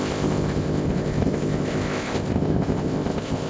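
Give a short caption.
Wind buffeting the microphone over the steady wash of breaking surf.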